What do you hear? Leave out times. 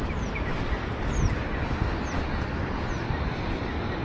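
Steady outdoor background rumble.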